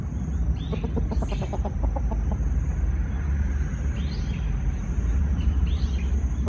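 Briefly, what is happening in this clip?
Chickens clucking quietly.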